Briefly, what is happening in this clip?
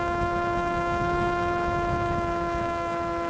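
Electric motor and propeller of an FPV model aircraft, heard through its onboard camera.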